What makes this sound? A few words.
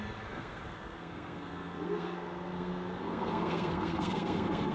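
car traffic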